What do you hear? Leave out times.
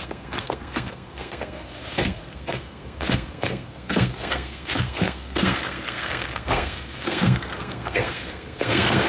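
Hands squeezing, pressing and pulling fluffy slime, giving a string of sticky crackles, small pops and soft squelches.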